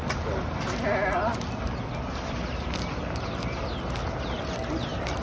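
Outdoor street ambience: a steady low rumble of wind and passing traffic while walking, with a short wavering call about half a second in and a fainter one near the end.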